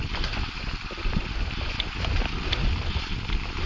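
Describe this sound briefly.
Mountain bike ridden along a dirt forest trail, heard from a camera on the rider.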